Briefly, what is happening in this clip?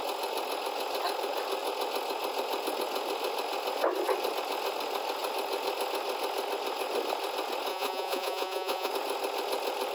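Hesston 1880DT tractor engine idling steadily.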